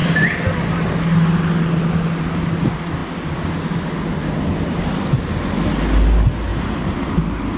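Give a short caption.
Street traffic: cars driving past, engines and tyres on the road.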